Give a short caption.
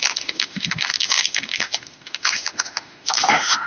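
Handling noise from trading-card packs and cards.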